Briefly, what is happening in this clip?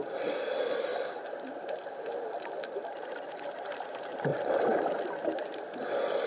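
Scuba diver's regulator breathing, heard through an underwater camera housing.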